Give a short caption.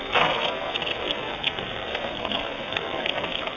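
Night waterhole ambience: a steady, dense chorus of frogs and insects calling rapidly, with water sounds.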